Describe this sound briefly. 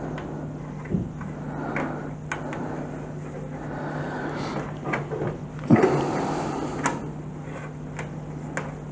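Handling noise from working on a Cooler Master PC case.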